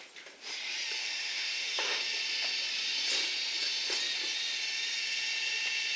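A steady high hiss sets in about half a second in and holds, with a few light clicks and knocks over it.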